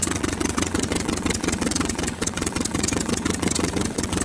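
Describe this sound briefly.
Low steady background noise.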